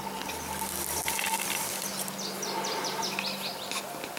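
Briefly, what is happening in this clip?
River otters hidden in a rock den chirping and squeaking: quick runs of short, high, falling squeaks.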